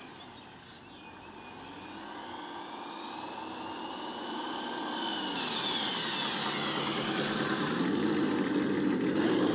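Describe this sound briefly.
Electric RC muscle car with an add-on engine sound unit making a run: a simulated engine growl under the high whine of its motor and gears.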